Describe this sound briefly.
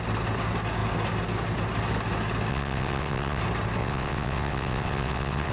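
Heavy diesel machinery running steadily: a constant low engine hum over a mechanical rumble, unchanging throughout.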